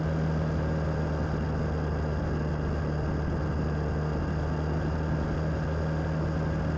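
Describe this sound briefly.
Suzuki DL650 V-Strom's V-twin engine running at an even cruise, with wind and road noise over it.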